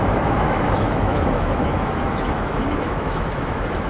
Berlin: Vermessungspunkt Maybachufer / Bürknerstraße - Klangvermessung Kreuzkölln ::: 26.05.2011 ::: 18:59
Berlin, Germany, 26 May 2011